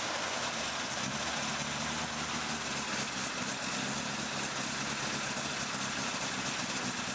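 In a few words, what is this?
truck engine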